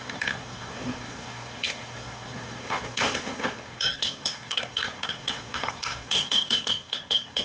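A few separate sharp taps, then a metal spoon beating raw eggs in a ceramic bowl, clinking against the bowl about four times a second from about three and a half seconds in.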